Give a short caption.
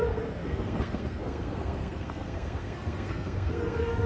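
Snow-filled Nathan K3L air horn on a BNSF freight locomotive sounding four blasts: long, long, short, long. Under it runs the rumble and clickety-clack of a passing freight train.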